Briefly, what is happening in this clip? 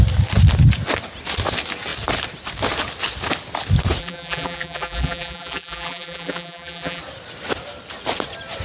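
Footsteps through dry grass.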